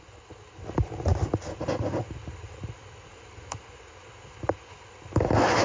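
Soft rustling with a few sharp clicks, then a louder rustle lasting about a second near the end.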